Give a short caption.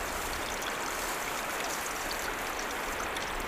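Steady rush of running water from a mountain stream, with a low rumble underneath.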